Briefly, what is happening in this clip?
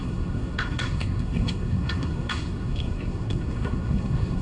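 A cat eating from a plastic tray: faint, irregular chewing and smacking clicks, a few louder ones here and there, over a steady low hum.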